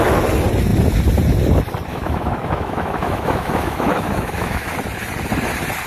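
Wind buffeting a phone's microphone while skiing downhill, with the noise of skis sliding over snow underneath. The wind is loud at first and drops sharply about one and a half seconds in.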